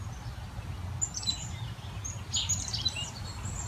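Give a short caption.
Songbirds chirping in short bursts of quick high notes, in several groups, over a steady rush of wind in the trees with a low wind rumble.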